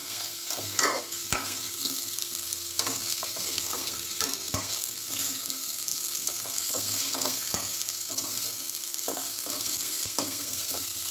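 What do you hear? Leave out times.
Boiled mutton pieces hitting hot oil and fried onions in an aluminium kadai.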